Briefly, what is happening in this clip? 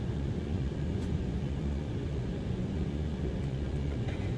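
Steady cabin rumble of an Embraer 190SR jet taxiing, its General Electric CF34 turbofan engines at idle, heard from inside the cabin beside the engine.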